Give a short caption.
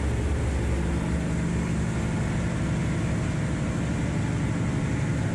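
Ship's engine-room machinery running: a loud, steady drone with a low hum under a broad hiss, unbroken throughout.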